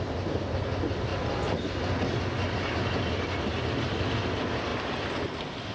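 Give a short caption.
LDH1500 diesel-hydraulic shunting locomotive running as it rolls slowly past, with a steady engine hum and a few wheel clicks over the rail joints.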